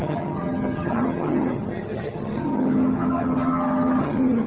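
A bull mooing twice: a shorter moo at the start, then a longer, steady-pitched one from about the middle to near the end.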